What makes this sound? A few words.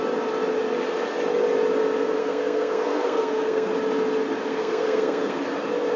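cleaning machine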